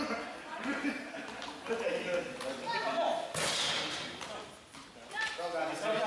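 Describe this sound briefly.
A basketball bouncing on a sports-hall floor in repeated thuds, with players' voices and shouts in the large hall.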